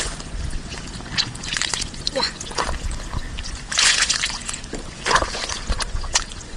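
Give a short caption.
Hands splashing and sloshing in shallow muddy water while groping for fish: irregular small splashes and trickles.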